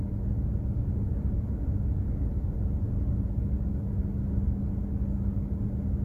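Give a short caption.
Container ship's machinery running: a steady low rumble with a constant hum.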